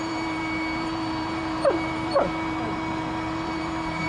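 A dog gives two short yelps about half a second apart, each falling in pitch, over a steady mechanical hum.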